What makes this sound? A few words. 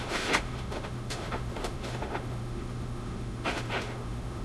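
model parts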